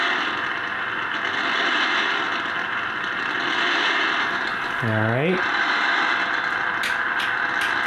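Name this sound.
radio receiver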